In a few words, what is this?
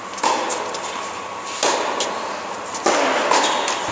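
tennis racket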